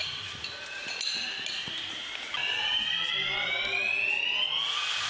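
Building evacuation alarm sounding a rising whoop tone that restarts about every two and a half seconds, with two sharp knocks about a second in.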